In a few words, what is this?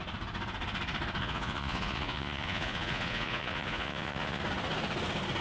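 steam locomotive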